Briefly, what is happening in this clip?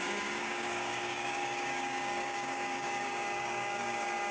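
CNC router spindle running steadily while cutting around a circle in MDF, with the dust-collection vacuum running through the dust shoe.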